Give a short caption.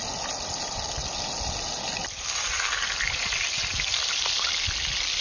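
Scamp fillets sizzling in hot oil in a stainless frying pan on a camp stove.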